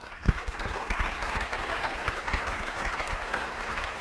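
Audience applauding at the end of a talk. It builds up over the first second and then holds steady, with a single low thump about half a second in, and it cuts off suddenly at the end.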